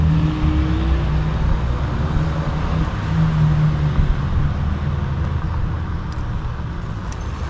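Off-road electric scooter riding slowly along a paved path: a steady low rumble of tyres and wind, with a faint motor whine that rises slightly about half a second in.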